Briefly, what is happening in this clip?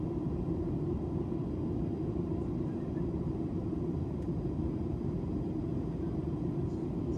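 Steady in-flight cabin noise of a Boeing 737-800 heard from a window seat over the wing: airflow and CFM56 engine sound as an even low rumble, with a faint steady tone.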